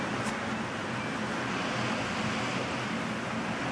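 Steady rushing air with a low, even hum from an indoor shooting range's ventilation system.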